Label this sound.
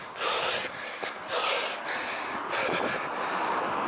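breathing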